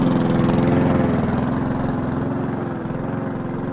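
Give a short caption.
Husqvarna walk-behind lawn mower's small engine running steadily as the mower is pushed across grass.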